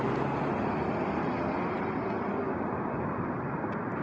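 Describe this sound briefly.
Steady road traffic noise: cars and trucks passing on a busy multi-lane street.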